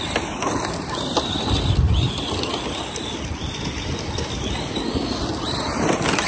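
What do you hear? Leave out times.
ARRMA Mojave 4S RC truck running and sliding on loose dirt, its brushless electric motor whine rising and falling with the throttle over the hiss of tyres on dirt.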